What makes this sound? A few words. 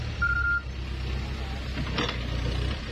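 backup alarm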